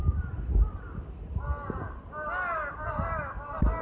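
Crows cawing: a few faint calls at first, then a quick run of harsh caws from about halfway through, with a single sharp knock near the end.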